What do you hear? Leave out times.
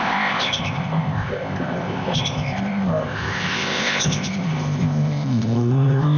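Rally car engine at high revs, its pitch dipping and climbing again several times as the car slows for the bends and accelerates out of them.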